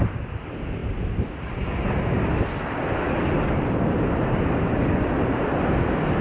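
Shallow surf washing up the sand and swirling around a large fish lying at the water's edge: a steady rushing wash of small breaking waves.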